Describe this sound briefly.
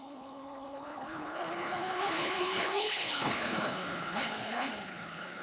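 Kyosho Mad Armour radio-controlled monster truck's small engine revving up and down over and over as the truck is driven, fading and swelling with distance.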